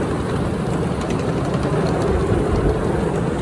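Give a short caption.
Ride-on scale live-steam 4-6-2 Pacific locomotive and its riding cars running along a miniature railway track, heard from the riding car: a steady rolling rumble of small wheels on rail with scattered clicks and knocks.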